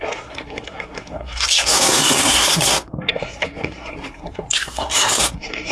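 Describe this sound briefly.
Close-miked eating sounds of a person slurping wheat noodles and anchovy broth from a bowl of janchi guksu (Korean banquet noodle soup): several loud slurps.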